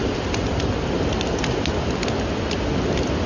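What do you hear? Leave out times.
Wood campfire of split logs burning in a steel fire pit.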